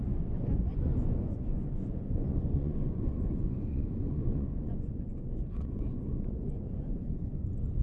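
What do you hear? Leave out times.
Steady low wind noise buffeting the microphone of an action camera carried through the air on a tandem paraglider in flight.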